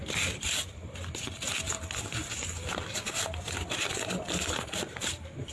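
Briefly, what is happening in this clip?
Paper envelopes being torn and unfolded by hand, with banknotes rustling and crinkling as they are pulled out and handled, in irregular rustles and tears.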